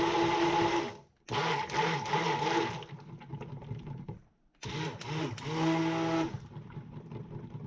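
Immersion (stick) blender mixing cold process soap batter in a plastic pitcher, switched on and off in short pulses. It runs until about a second in, cuts out, runs again for about a second and a half, then once more for about a second and a half later on, with quieter clatter of the blender head in the batter between pulses.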